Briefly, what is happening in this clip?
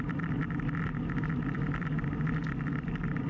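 Steady wind and road noise from a moving bicycle, with wind on the camera's microphone.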